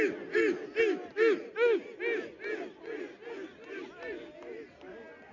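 A large crowd of young men chanting a short shout in unison, over and over at about five shouts every two seconds, growing fainter through the second half.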